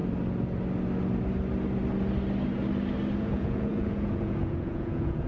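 Diesel pickup truck engine pulling under load with a steady drone and road noise, heard inside the cab, as the truck accelerates to pass another vehicle; the engine note eases off and drops about four and a half seconds in.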